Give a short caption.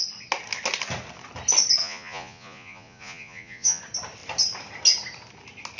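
Young Javan myna chirping in short, irregular calls, with wing flutters and light knocks as it hops about its wire cage and onto the perch.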